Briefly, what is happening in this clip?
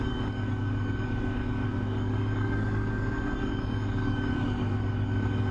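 MD500C helicopter heard from inside the cockpit in flight: the turboshaft engine's steady high whine over the rotor and engine drone.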